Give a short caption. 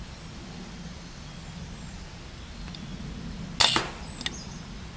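A single shot from a Walther Rotex RM8 UC pre-charged air rifle.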